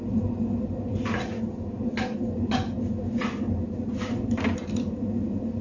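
Sliced bacon frying in a hot frying pan, just put in: brief sharp crackles about once a second over a low steady hum.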